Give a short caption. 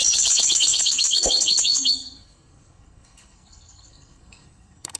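European goldfinch singing.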